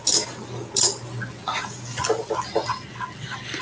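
Two sharp clicks about a second apart, then faint scattered sounds over a low steady hum.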